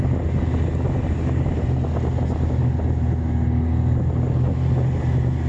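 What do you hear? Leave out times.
Snowmobile engine running steadily under way, heard from the rider's seat, with wind buffeting the microphone.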